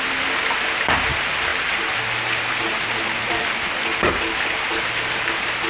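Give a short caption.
Steady rain falling on leaves and ground, an even hiss.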